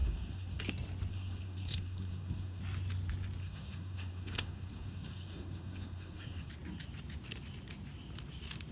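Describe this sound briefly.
Guinea pig biting and chewing a carrot stick held out to it: scattered sharp, crisp crunches coming in bunches.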